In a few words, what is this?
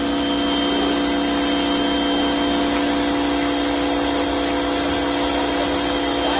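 pressure washer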